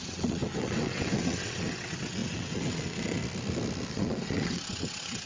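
Electric fillet knife running with a steady motor whir as it cuts a walleye fillet.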